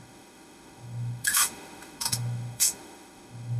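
An old plastic lipstick case being handled and worked open, with three sharp clicks, the loudest about one and a half seconds in. The case is worn and falling apart, so it does not open properly.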